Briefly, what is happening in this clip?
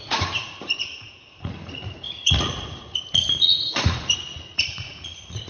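Badminton rally.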